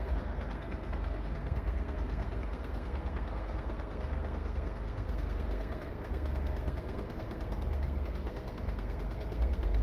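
Floppy drive in a Karin Mini Drive running as it reads and loads a game: a steady low motor hum with fast, even mechanical ticking.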